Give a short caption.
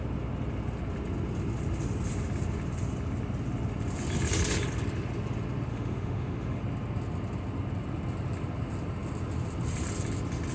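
Route bus running, heard from inside the cabin: a steady engine and road rumble.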